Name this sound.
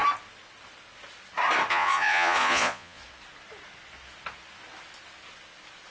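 chair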